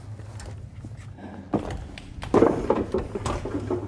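Footsteps scuffing and crunching on loose stones and rubble, growing into a louder run of clattering steps about halfway through as someone climbs down onto the rubble floor, with a small room's echo.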